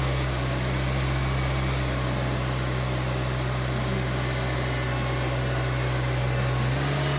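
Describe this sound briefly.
New Holland TZ18DA compact tractor's diesel engine running.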